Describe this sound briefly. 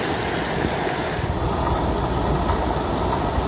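Chanterelles, red onion and a ling cod fillet frying in a pan on a camp stove, sizzling steadily.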